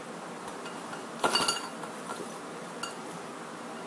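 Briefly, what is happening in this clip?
Sun conure bathing in a ceramic bowl of water: scattered short splashes from its flapping wings, some with a brief clink off the bowl.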